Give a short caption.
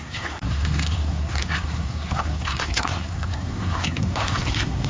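Water sloshing and splashing as legs wade through a shallow muddy pond.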